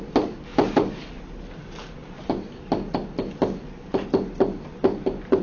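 A pen stylus tapping and knocking against a pen-input screen as an equation is handwritten: a run of short, sharp clicks in uneven clusters with brief pauses between them.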